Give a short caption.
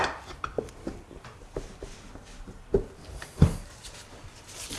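Steel tire irons clacking and scraping against the wheel rim and plastic rim shields as the bottom bead of a scooter tire is levered off the wheel. Several sharp knocks.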